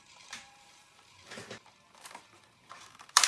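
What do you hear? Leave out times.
Clear plastic blister packaging crinkling and crackling as it is handled and pried open.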